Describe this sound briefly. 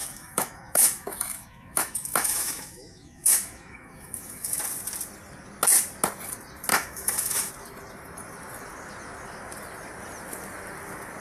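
A steel shovel scraping and scooping concrete mix off a concrete floor and knocking against a metal hollow-block mold, in sharp, irregular scrapes and clanks.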